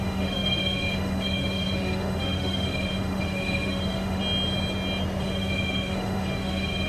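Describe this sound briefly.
Steady drone of idling heavy engines from tree-service machinery, with a constant low hum.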